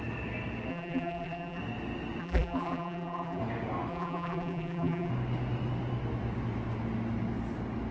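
Hankyu electric train pulling away from the platform with a motor whine that rises gently in pitch, over the steady hum of a train standing at the platform. A sharp click comes about two and a half seconds in.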